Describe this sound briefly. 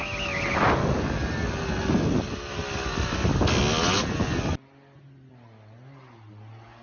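A dirt bike's engine revving loudly and harshly, with rising sweeps in pitch.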